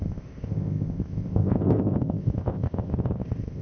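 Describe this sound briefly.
Wind buffeting the microphone: a loud low rumble that swells and drops in uneven gusts.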